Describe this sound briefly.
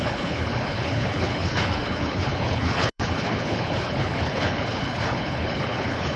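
KiwiRail train passing on the line, steady rolling rumble of wheels on rail.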